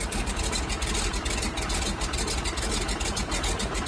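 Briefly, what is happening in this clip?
Floatplane's piston engine and propeller running steadily at the dock, a loud unbroken engine drone with the propeller churning the water under the floats.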